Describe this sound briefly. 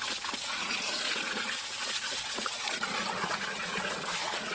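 Tap water running steadily into a large aluminium pot as rice is washed in it by hand, a continuous splashing gush.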